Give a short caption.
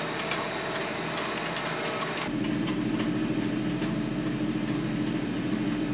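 Kioti NS6010 compact tractor's diesel engine running steadily while it pulls a crimper roller through standing grain.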